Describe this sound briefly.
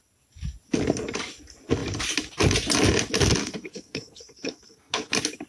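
Clicking and rattling from the parts and box of a new pole cutter being handled. A few sharp clicks come first.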